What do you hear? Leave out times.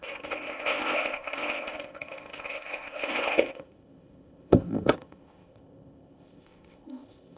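A Nespresso-type capsule coffee machine in use.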